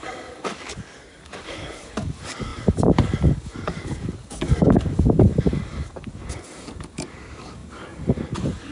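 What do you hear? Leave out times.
Footsteps and knocks of a person climbing wooden ladders and rock steps.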